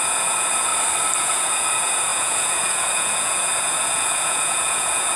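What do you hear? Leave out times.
Miniature steam plant under way: a steady hissing whir from the small fired brass boiler and engine, unchanging throughout.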